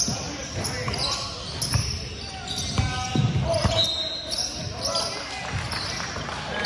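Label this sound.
basketball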